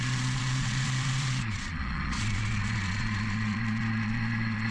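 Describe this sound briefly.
Motorcycle engine running at road speed, heard from the riding bike, with wind rushing over the microphone.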